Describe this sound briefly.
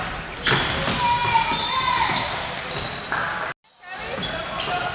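Basketball game sounds in a large, echoing indoor gym: players and spectators calling out, and a basketball bouncing on the hardwood court.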